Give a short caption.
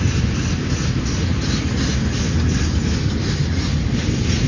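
Freight train cars rolling past, a steady low rumble of steel wheels on rail.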